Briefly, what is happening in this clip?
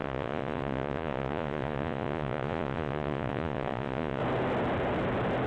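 Loud wind rushing over the microphone of the onboard camera on a Radian Pro electric glider, gliding with its motor off.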